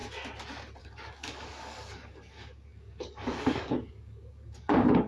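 Plastic cling film crinkling and rustling as it is drawn off a roll and pressed around a metal sheet pan, with a louder rustle about three seconds in. A short, loud thump or crackle comes near the end.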